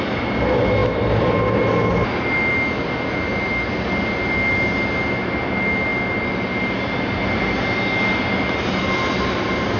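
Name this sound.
mechanical drone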